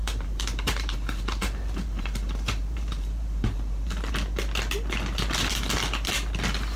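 Plastic blind-bag toy packet crinkling and crackling as it is handled and pulled open by hand, with scattered sharp clicks and a denser burst of crinkling about five and a half seconds in.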